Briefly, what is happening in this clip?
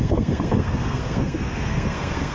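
A car driving along a road, heard from inside: a low road and engine rumble.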